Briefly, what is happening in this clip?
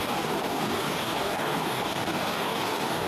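Shallow, rocky river flowing over and around stones: a steady rush of water.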